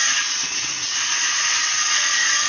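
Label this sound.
angle grinder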